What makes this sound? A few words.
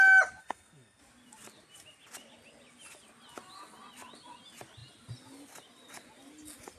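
rooster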